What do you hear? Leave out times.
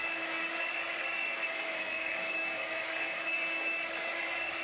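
Electric hand mixer running steadily with a high motor whine as its beaters mix cake batter in a bowl.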